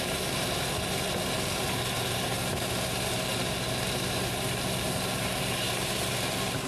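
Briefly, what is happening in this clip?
Beef sizzling as it fries in a nonstick skillet while being stirred, with a few sharp taps of the utensil against the pan.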